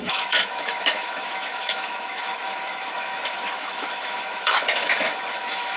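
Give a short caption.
Dishwashing at a kitchen sink: a sponge scrubbing a plastic container and items being handled, with small scratchy ticks throughout.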